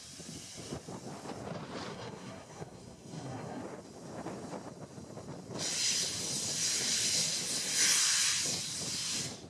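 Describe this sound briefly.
C11 steam tank locomotive running past with its passenger cars, exhaust beats and wheel noise coming and going.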